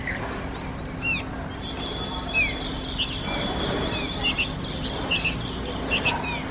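Nestlings of a small bird chirping in the nest: short, high, rising-and-falling cheeps, a few at first and then many in quick clusters through the second half, as the chicks gape and beg for food.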